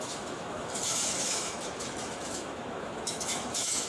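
Steady hubbub of a large crowd of pilgrims, with short bursts of high clinking about a second in and again near the end.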